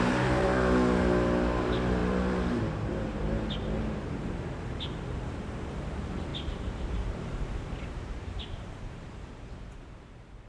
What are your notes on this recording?
Birds and Traffic Sound, Zoom H4n+Rode NT4